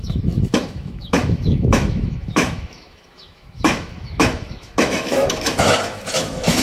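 Hammer blows knocking on timber formwork under a concrete slab: a series of sharp wooden knocks at irregular intervals, roughly one a second, as the formwork is being stripped.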